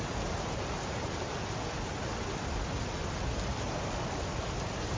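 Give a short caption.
Heavy rain falling steadily in a storm, with a constant low rumble underneath.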